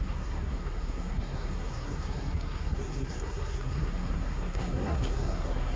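Low rumble of wind buffeting the microphone, with a small bird chirping faintly in short calls through the first half and a single sharp knock about four and a half seconds in.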